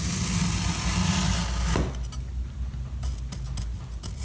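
A steel santoku knife sinks through a block of kinetic sand with a grainy, crunchy hiss that builds for about two seconds and ends in one sharp tap as the blade meets the cutting surface. A few faint crackles follow as the cut slice settles.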